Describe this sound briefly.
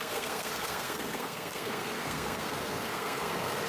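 Ocean waves breaking on a beach.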